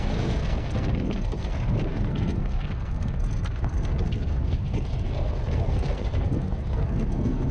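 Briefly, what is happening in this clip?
Suzuki four-wheel drive rolling over a loose stone and gravel track.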